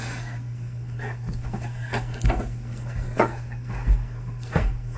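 A dog moving about and sniffing as it searches for a ball, with several irregular soft thumps and a steady low hum.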